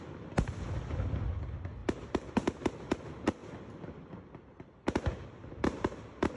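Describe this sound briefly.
Aerial fireworks bursting: a rapid, irregular run of sharp cracks and bangs.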